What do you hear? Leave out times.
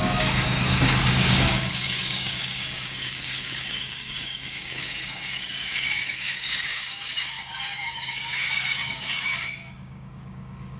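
MÁV M41 diesel-hydraulic locomotive's engine running steadily as it pulls its train away.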